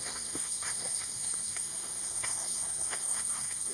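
Steady high-pitched night insect chorus, a continuous shrill trilling, with faint scattered short sounds beneath it.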